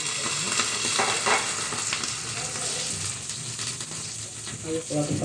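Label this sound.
frying pan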